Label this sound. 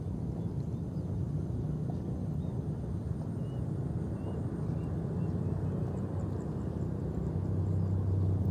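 engine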